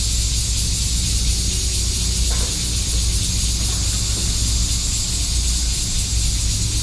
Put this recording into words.
Cicadas cry, Traffic Sound, hot weather, Road construction Sound, Sony PCM D50+ Soundman OKM II